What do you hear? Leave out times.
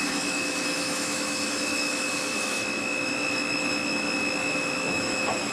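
Rüsch RDU302-600 automated sawing and drilling line with integrated band saw, running.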